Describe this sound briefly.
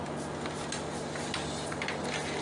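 Clear plastic lid of a ready-made graham cracker pie crust being worked off its foil tin by hand, giving scattered faint crinkles and clicks of thin plastic over a steady low hum.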